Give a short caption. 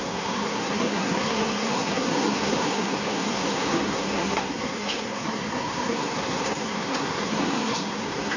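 Meat and vegetables sizzling on a Stone-Ware electric grill over the steady whir of a kitchen exhaust fan.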